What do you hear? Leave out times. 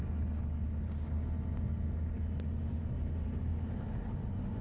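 Steady low road and engine hum inside a moving car.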